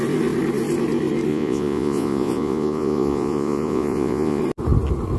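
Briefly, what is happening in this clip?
Electric drivetrains of RC scale crawler trucks humming steadily as they crawl over grass.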